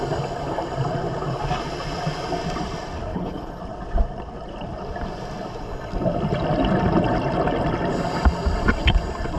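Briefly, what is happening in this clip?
Underwater sound of scuba divers breathing through their regulators, heard through an action camera's housing.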